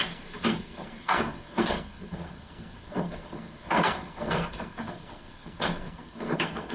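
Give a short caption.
Irregular metal clicks and knocks from a hand tool fastening a bolt on a wall bed's metal frame, about a dozen short strokes with pauses between them.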